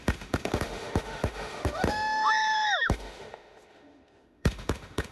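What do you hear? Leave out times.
Consumer aerial fireworks going off: a rapid run of sharp bangs and pops.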